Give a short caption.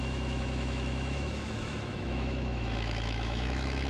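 Heavy farm diesel engine running steadily.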